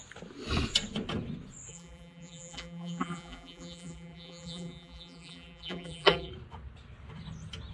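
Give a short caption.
Small birds chirping, with a few sharp metallic clinks and knocks from a combination wrench working bolts on the tractor.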